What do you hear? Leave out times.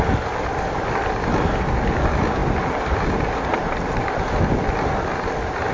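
Steady wind rushing over the microphone with the rumble of bicycle tyres rolling along a paved bike lane.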